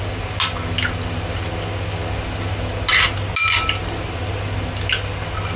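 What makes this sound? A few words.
spoon and bowl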